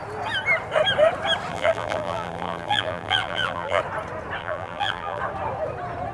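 A pack of boar-hunting dogs yelping and baying on a chase: many short, high yelps overlapping, busiest in the first half.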